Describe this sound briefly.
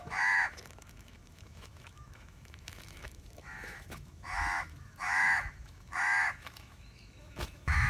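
Crows cawing again and again, short harsh caws that come in loose runs, some in quick pairs.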